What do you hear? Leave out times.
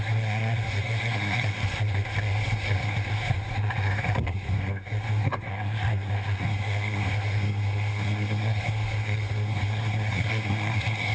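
Pure Stock race car's engine running hard at racing speed, loud and steady, heard from inside the cockpit. The engine note dips briefly a few times as the throttle is lifted for the turns.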